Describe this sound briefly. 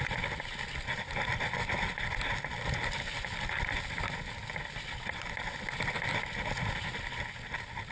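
Mountain bike rolling fast down a rough, muddy trail: a steady rumble of tyres and wind on the microphone, broken by frequent sharp clicks and knocks as the bike rattles over bumps.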